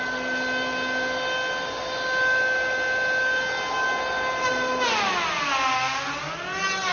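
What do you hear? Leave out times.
Electric hand planer cutting a pine slab.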